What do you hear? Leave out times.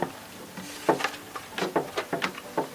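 Playing cards being handled and dealt onto a wooden card table.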